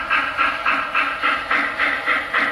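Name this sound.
model train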